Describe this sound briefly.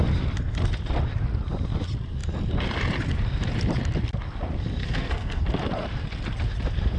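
Wind buffeting the microphone of a camera on a downhill mountain bike at speed, a steady rushing rumble broken by frequent short knocks and rattles from the bike over rough trail.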